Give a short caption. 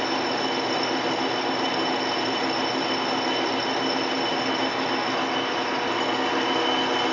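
Metal lathe running steadily with a constant whine, a boring bar cutting inside the bore of a spinning steel workpiece.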